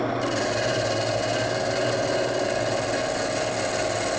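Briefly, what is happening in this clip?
Shop-built wood lathe spinning a laminated banjo rim blank while a cutting tool shaves down its outer skin.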